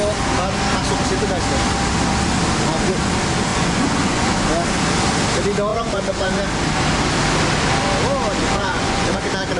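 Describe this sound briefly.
Automatic car wash running: a loud, steady rush of water spray and machinery, with faint voices in the background.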